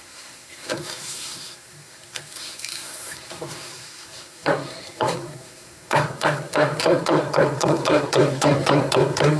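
Chef's knife chopping celery on a plastic cutting board. There are a few separate knocks, then past the middle a fast, even chopping at about five strokes a second as the stalk is diced.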